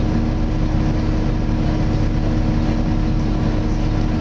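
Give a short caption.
Interior of a Volvo B7TL double-decker bus under way, heard from the upper deck: the loud 'hoover' of its engine cooling fan, a steady drone over the six-cylinder diesel and road noise.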